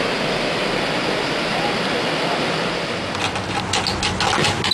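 Steady background hiss, then a cluster of clicks and knocks from the helicopter and transmitter being handled, starting about three seconds in and loudest near the end.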